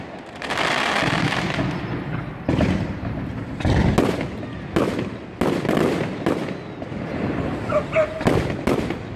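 Aerial fireworks: a run of sharp bangs from shells bursting overhead, irregularly spaced, with a dense crackling hiss about half a second in.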